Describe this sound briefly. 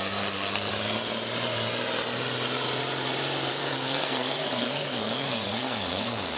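Diesel pulling tractor's engine at full throttle, hauling a weight-transfer sled down the track. Its revs sag as the load builds.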